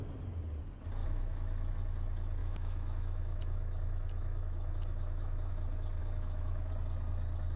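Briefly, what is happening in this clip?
Mercedes-Benz Actros 1843's V6 diesel engine idling, heard from inside the cab with a steady low drone.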